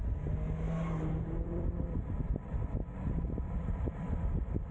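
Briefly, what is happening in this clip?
Wind rushing and buffeting over a bike-mounted camera's microphone on a downhill ride, with the hum of the moving bike underneath.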